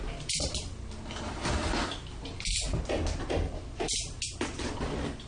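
Cardboard boxes being handled and pulled out of a larger cardboard carton, cardboard scraping and rubbing against cardboard in a few short scrapes.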